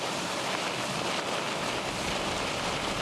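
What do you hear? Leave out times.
Heavy rain pouring down in a severe thunderstorm, a dense, steady hiss of downpour.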